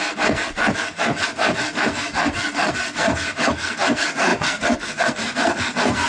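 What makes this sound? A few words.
saw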